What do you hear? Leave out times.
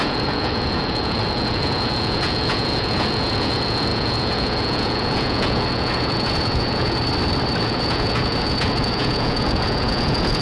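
English Electric Class 40 diesel locomotive D306 under way, its 16-cylinder engine running loud and steady, heard from the cab side window.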